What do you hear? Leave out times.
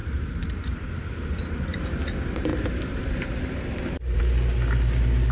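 Steel spanners and a metal tube tool clinking and knocking together as they are handled, in scattered sharp clicks.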